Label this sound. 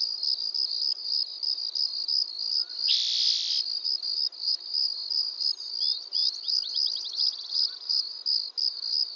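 cricket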